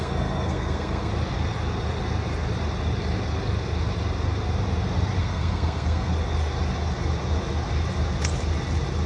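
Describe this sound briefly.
Norfolk Southern GE diesel locomotives approaching with a steady low engine rumble.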